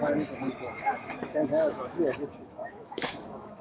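Voices calling out on a sports field, with no clear words, and a single sharp crack about three seconds in.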